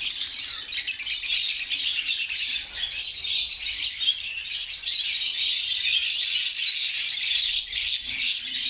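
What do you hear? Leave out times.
Many lovebirds chattering and chirping together, a dense, continuous shrill chatter.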